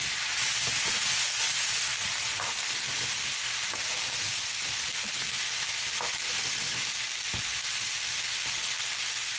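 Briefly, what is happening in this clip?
Diced zucchini, onion and garlic sizzling in olive oil in a nonstick skillet as they are stirred with a spoon.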